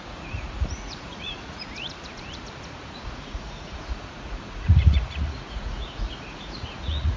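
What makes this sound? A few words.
birds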